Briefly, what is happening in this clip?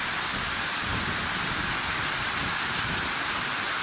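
Torrential rain pouring down in a steady, dense hiss.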